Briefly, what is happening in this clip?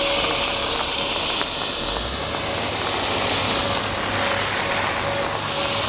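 Rain and gusting wind buffeting the microphone, with a steady high tone that pulses in level throughout.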